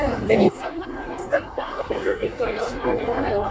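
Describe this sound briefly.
Several people talking at once in a small outdoor group: overlapping, indistinct chatter.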